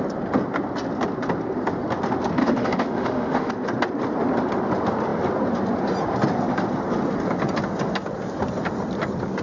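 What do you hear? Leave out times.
Open passenger carriages of a 7¼-inch gauge miniature railway rolling past, their wheels clicking and clattering irregularly over the rail joints over a steady rumble.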